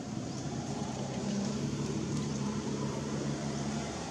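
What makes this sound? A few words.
engine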